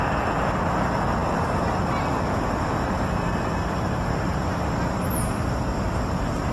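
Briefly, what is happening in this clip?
Steady outdoor background noise, an even haze slowly fading.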